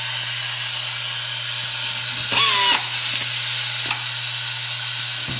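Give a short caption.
Vibratory bowl screw feeder humming steadily under a constant hiss of air, while its pistol-grip automatic screwdriver drives #8 flat-head screws into predrilled holes to a preset depth.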